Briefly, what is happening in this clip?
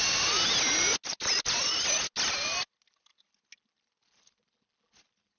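Cordless drill spinning a paddle mixer in a plastic cup of resin, with a wavering whine.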